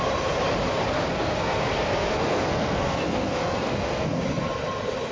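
Freight train of autorack cars rolling past: a steady loud rumble of steel wheels on rail, with a faint thin squeal near the start and again near the end, easing slightly in the last second or so.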